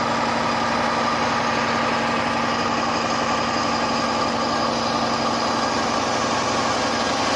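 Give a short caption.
Fire truck's diesel engine idling steadily.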